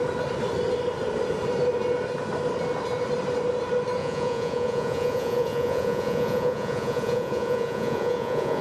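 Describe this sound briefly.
Covered hopper cars of a freight train rolling steadily past at close range: a continuous rumble of steel wheels on rail with clickety-clack over the joints. A steady ringing tone runs through it.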